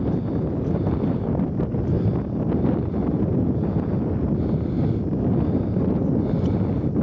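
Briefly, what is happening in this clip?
Wind blowing across the camera microphone: a steady, low rush of wind noise.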